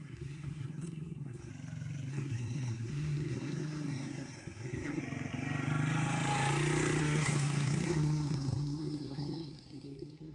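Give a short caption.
Small dirt bike's engine running as the bike rides past, growing louder as it approaches.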